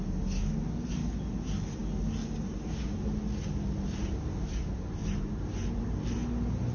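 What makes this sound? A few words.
carding knife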